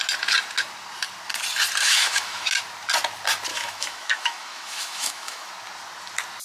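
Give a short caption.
Small metal tin and stiff paper postcards being handled: a string of sharp clicks and taps as the cards are flicked through.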